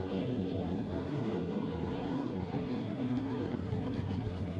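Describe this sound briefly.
Big-block V8 of a Ford Bronco mud truck running at high revs, its pitch rising and falling with the throttle, as it ploughs through a deep mud and water pit.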